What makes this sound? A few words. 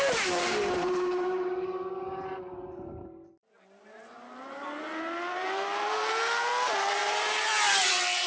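motorcycle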